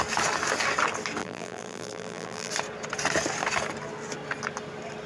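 Packaging being handled: scattered light clicks and brief rustles, over a faint steady hum.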